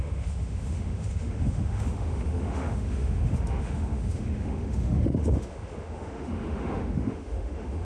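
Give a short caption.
Wind buffeting the microphone.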